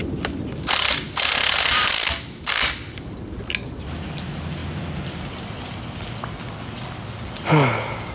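Cordless impact wrench rattling as it runs a strut's top nut down tight, in three short bursts about a second in, the middle one the longest.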